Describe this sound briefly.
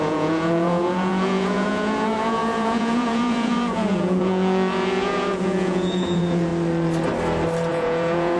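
Alfa Romeo Alfasud race car's flat-four engine at racing speed, heard from on the car. The revs climb and drop again and again through gear changes and corners, with a few short high squeals.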